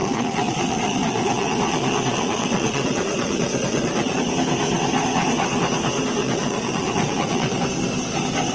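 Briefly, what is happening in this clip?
Handheld gas torch burning with a steady hiss as its flame is passed over wet acrylic pour paint to pop air bubbles.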